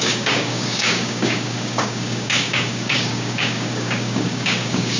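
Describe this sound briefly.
Chalk on a chalkboard: faint runs of quick taps and short scratchy strokes as words are written, with brief pauses between lines. A steady low hum runs beneath.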